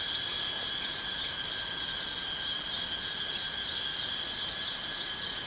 Cicada sounds, Birds called, early morning
Zoom H2n MS+XY +Spatial audio
28 July 2016, 05:23